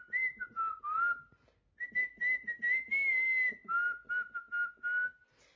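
A woman whistling a short tune through pursed lips: a few quick gliding notes, then a longer wavering note, then a run of short repeated lower notes, with breath heard between them.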